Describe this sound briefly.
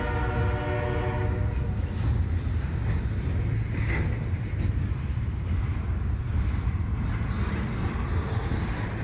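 Double-stack intermodal well cars rolling slowly past with a steady low rumble of wheels on rail.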